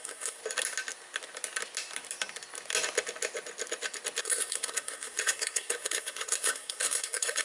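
A thin steel Bogota rake rocked up and down in the paracentric keyway of a multi-shearline pin-tumbler lock under light tension, its pins clicking rapidly and continuously. This is a random raking attack that has not yet set the pins at either shear line.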